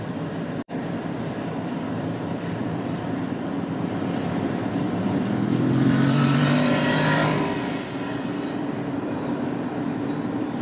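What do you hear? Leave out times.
Mercedes-Benz W124-series car driving, heard from inside: a steady engine hum over road and tyre noise.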